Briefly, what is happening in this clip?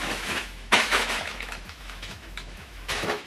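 Unpacking noises: several bursts of rustling and scraping of cardboard and plastic packaging.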